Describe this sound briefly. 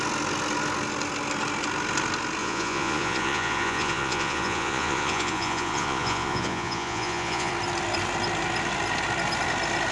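Tractor diesel engine running steadily under load, driving a rear-mounted rotavator whose rotor churns through the soil.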